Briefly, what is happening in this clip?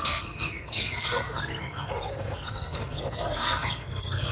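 A flock of birds roosting in a tree, chirping and chattering in many quick overlapping calls.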